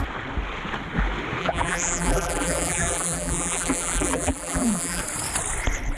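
Creek water splashing against and over a camera held at the surface, with rough, uneven rushing and low thumps on the microphone.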